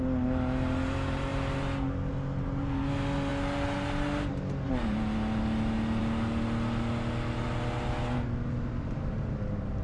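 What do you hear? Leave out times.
BMW E36 328's straight-six with a loud exhaust, heard from inside the cabin while driving. The engine note climbs slowly under load and drops sharply a few times as it shifts up, over steady road and wind noise.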